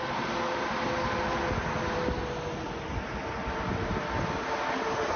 Sound effects > Vehicles
Sun Dec 21 2025 (23)
highway, road, truck